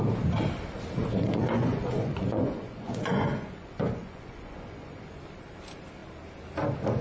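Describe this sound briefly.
Braided stainless hose nuts being screwed by hand onto metal shower fittings.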